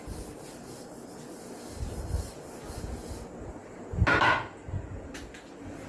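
Handling noise as a whiteboard duster rubs the board, then, about four seconds in, a short loud clatter of objects being put down on a wooden cabinet, followed by a couple of light clicks.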